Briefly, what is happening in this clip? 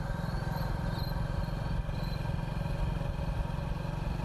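Motorcycle engine running steadily while riding.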